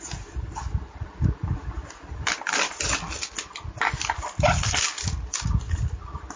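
Clear plastic shrink-wrap on a smartphone box being slit with a pen tip and pulled off, crinkling and crackling in two louder spells, about two and a half seconds in and again around four to five seconds in, with handling rumble from the box.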